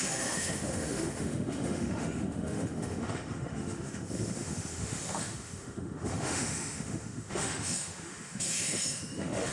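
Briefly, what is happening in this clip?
Passenger train rolling through a station yard, heard from the coach window: wheels rumbling and clattering over rail joints and points, with many irregular knocks.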